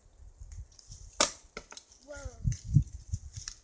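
A wooden stick cracking sharply about one and a half seconds in, followed by a few smaller snaps, and another sharp crack of wood right at the end.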